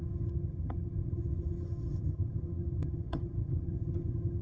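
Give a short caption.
Pens and a spiral notebook being set down and handled on a desk: a scattering of light clicks and taps.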